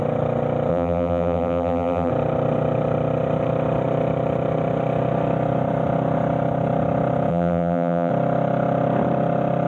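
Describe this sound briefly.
Honda Rebel 500's parallel-twin engine running steadily while riding, recorded from a helmet chin mount.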